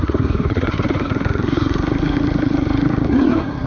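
KTM supermoto motorcycle engine running at a low, steady pace under the rider, its revs rising a little past the middle and dropping back near the end.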